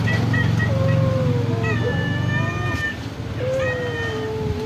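Domestic cats meowing, several long drawn-out meows that bend in pitch, with a few short high notes just after the start. A low hum underneath fades out about two seconds in.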